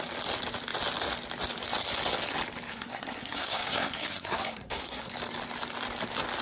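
Clear plastic packaging bag crinkling irregularly as hands handle and pull at it around a plush toy.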